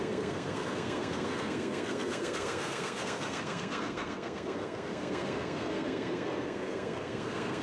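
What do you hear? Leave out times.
Freight cars of a long mixed manifest train rolling past: a steady loud rumble and clatter of steel wheels on the rails, with a continual run of wheel clicks.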